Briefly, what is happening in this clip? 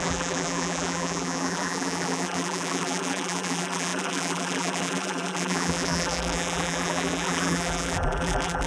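Whitewater rushing steadily through a rocky river falls and chute.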